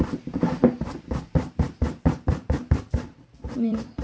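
Old brush scrubbed briskly back and forth over punch-needle wool pile embroidery, about five scratchy strokes a second, combing the loose fluff out of the plush loops.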